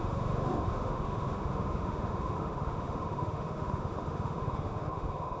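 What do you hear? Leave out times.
Coleman mini bike's 196cc single-cylinder engine running steadily.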